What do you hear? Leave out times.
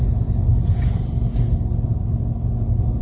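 BMW 116i (F40) 1.5-litre three-cylinder petrol engine idling, heard from inside the cabin as a steady low rumble.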